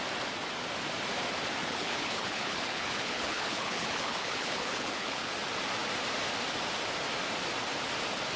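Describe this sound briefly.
Waterfall pouring into a rocky pool, with water rushing over the rocks: a steady, even rush.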